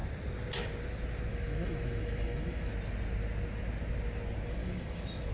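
Excavator engine running steadily with a faint constant whine. A single sharp click comes about half a second in.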